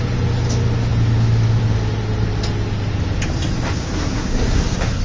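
City route bus's diesel engine and drivetrain running on the move, heard from inside the cabin as a steady low hum with road noise and a few light rattles; the hum eases off about halfway through.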